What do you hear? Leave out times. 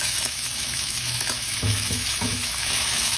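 Chop suey ingredients sizzling in a hot pan as they are stir-fried, with the spatula clicking and scraping against the pan every now and then.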